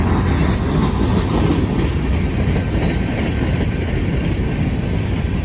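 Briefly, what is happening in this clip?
Empty coal hopper cars of a long freight train rolling past at steady speed, their wheels rumbling and clattering on the rails.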